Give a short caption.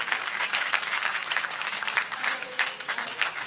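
Two sharp knocks from the tennis ball in play.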